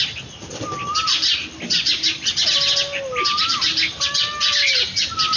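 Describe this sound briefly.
Birds chirping and singing: a dense chorus of high chirps throughout.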